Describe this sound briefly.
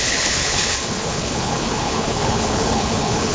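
Roll forging machine line running with a steady machine hum, broken by bursts of loud hiss.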